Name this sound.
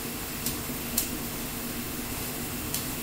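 computer mouse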